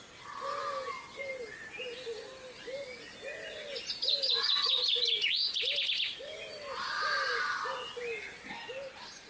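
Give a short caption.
Birds singing and calling.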